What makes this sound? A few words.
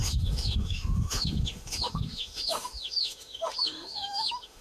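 chicken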